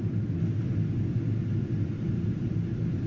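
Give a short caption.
Steady cabin noise inside a Boeing 777-200ER on approach: an even, low rumble heard through the fuselage.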